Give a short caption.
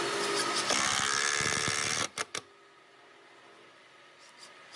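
Power tool running in several short bursts on wood, with quieter gaps between them.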